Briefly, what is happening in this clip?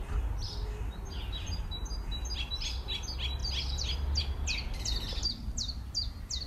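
Small birds chirping and trilling in quick repeated runs of high notes over a low steady outdoor rumble.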